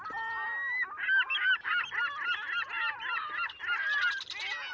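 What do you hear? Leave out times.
A flock of geese honking.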